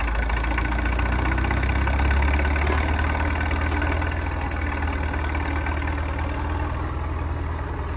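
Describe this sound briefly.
Small cable-operated power shovel's engine running steadily while the machine digs, swings and dumps.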